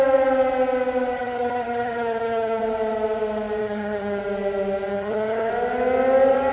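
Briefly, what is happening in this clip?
Air-raid siren winding up, sliding slowly down in pitch.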